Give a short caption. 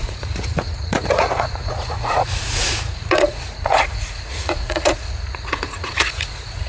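Nested camping mess tins being unpacked and set down on a small folding table: a series of irregular clacks, knocks and light clinks, some ringing briefly.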